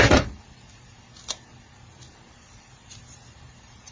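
A short knock about a quarter second in, then a few faint taps and rustles as a card-stock panel is laid onto a card base and pressed down.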